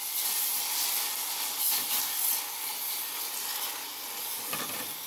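Hot melted brown-sugar syrup hissing and sizzling in a saucepan as a little water goes in and the mixture is stirred with a silicone spatula, with a sharper burst of hiss about two seconds in.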